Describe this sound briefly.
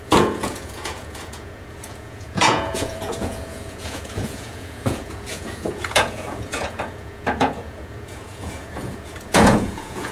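Irregular metallic clanks, taps and knocks of hand tools on the mounting bolts of an evaporator fan motor, as a bolt that is jammed is worked loose.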